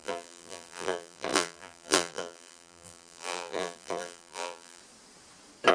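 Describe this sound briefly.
Hand-pushed carving chisels making finishing cuts in very hard keyaki (zelkova) wood: a run of short, sharp cutting clicks and scrapes at irregular intervals.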